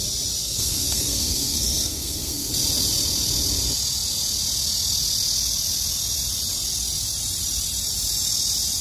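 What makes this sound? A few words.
cicada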